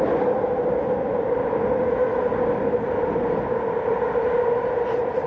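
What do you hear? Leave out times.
Elevated Market-Frankford Line train running on the overhead track.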